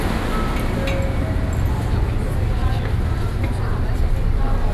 Towards railway platforms, Sony PCM D50 + Soundman OKM II
新北市 (New Taipei City), 中華民國, 20 June 2012